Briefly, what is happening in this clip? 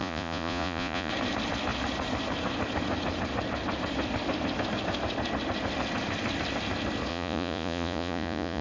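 Fuji-Bell 204B-2 helicopter running on the ground after engine start: the Lycoming T53 turboshaft gives a steady high whine, and the turning two-blade main rotor adds a regular pulsing beat.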